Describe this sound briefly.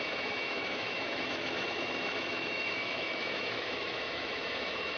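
Moulinex electric hand mixer whisking heavy cream in a glass bowl, whipping it until it thickens.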